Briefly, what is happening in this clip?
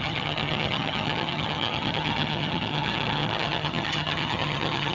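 Two-wheel power tiller's single-cylinder diesel engine running steadily with a fast, even firing beat while the machine is worked along.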